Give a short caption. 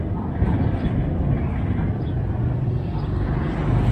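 A motor vehicle's engine running close by.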